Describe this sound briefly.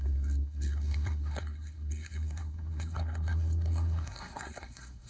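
Hands squeezing and kneading thick Pears soap lather over a bowl of soapy water: wet foam squishing with many small crackles and clicks.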